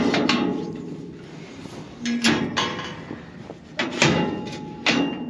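Steel livestock trailer gate and latch being worked open: a series of sharp metal clanks and rattles, several of them ringing briefly.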